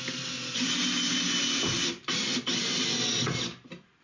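Cordless drill-driver driving screws into a wooden batten. The motor runs steadily for about two seconds, stops, gives a short burst, then runs again for about a second before stopping.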